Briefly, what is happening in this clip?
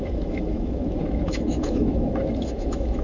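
Close-up chewing, with a wooden spoon clicking and scraping against the inside of a stainless-steel thermal lunchbox in short, scattered strokes, over a low steady hum.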